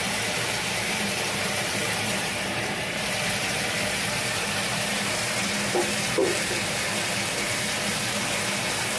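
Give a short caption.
Water running steadily into a bathtub, a constant hiss with a faint low hum.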